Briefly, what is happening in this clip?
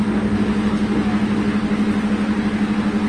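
A steady low hum at one constant pitch, under a faint even hiss.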